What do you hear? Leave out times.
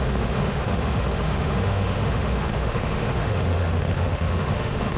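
Inside a car or truck driving on a snow-covered road: the engine's low, steady hum, which shifts up and down in pitch now and then, under a constant rush of tyre and road noise.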